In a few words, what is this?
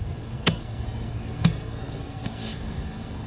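bangles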